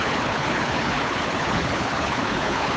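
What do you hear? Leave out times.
River rushing over rocky shoals and rapids: a steady, even rush of water.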